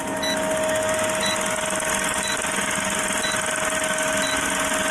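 A steady machine-like drone with hiss and a constant tone, slowly getting louder, with a faint tick about once a second.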